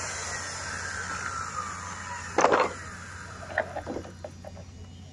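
Electric circular saw's blade coasting down after a cut through plywood, a falling whine that fades over about two seconds. Then a loud wooden clatter about two and a half seconds in, and a few lighter knocks as the cut plywood is handled.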